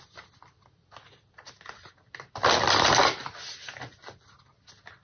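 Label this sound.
playing cards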